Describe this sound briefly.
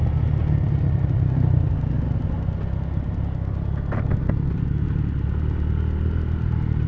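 Honda Tiger motorcycle's single-cylinder engine running while riding a rough dirt trail, with a steady low rumble and a few sharp knocks and rattles from the bumps.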